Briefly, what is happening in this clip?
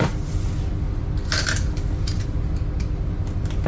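Hands handling a white cardboard product box and sliding a zippered hard-shell carrying case out of it: scattered light taps, rubs and scrapes of cardboard, with a few sharp knocks.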